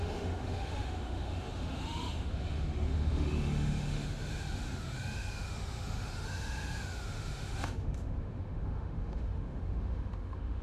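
Small FPV quadcopter's motors whining, the pitch wavering up and down with the stick inputs, over a steady low rumble. About seven and a half seconds in there is a click and the whine cuts off as the motors stop.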